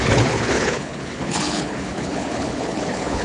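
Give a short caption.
JEP O-gauge tinplate 2-B-2 electric locomotive running on tinplate track.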